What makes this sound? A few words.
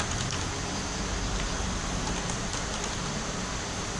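keyboard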